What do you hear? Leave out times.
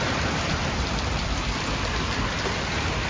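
Heavy hail falling: a steady, dense hiss of hailstones striking the ground and surfaces.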